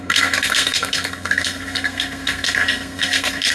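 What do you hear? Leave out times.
Aerosol spray-paint can being shaken.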